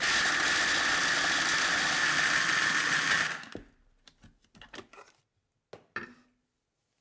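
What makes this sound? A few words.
food chopper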